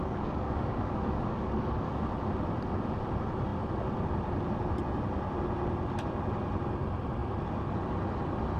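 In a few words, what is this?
truck cab noise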